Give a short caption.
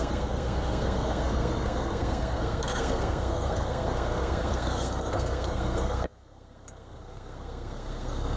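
Semi-truck diesel engine running low and steady, heard from inside the cab in crawling traffic.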